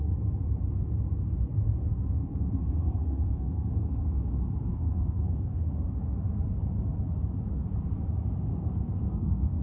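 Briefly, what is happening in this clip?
Steady low road rumble of a moving car, heard inside the cabin from the back seat.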